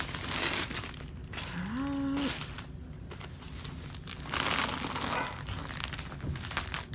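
Clear plastic wrapping crinkling loudly in two bursts, about a second each, as a rolled diamond-painting canvas is unwrapped, with scattered smaller rustles and clicks afterwards. Between the bursts, a voice gives a short rising hum.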